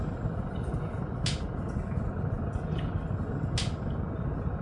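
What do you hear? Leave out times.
Steady low background hum.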